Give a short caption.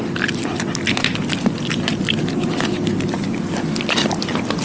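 A dog biting and chewing raw pork skin, with irregular wet chomps and sharp clicks of teeth.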